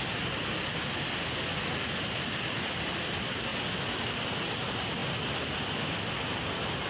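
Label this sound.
waterfall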